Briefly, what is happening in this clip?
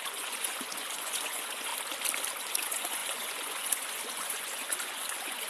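Shallow rocky stream rushing over and between boulders, a steady rush of water.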